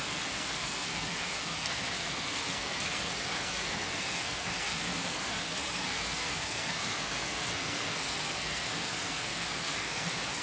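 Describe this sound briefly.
Steady rain, an even hiss of countless drops that neither builds nor eases.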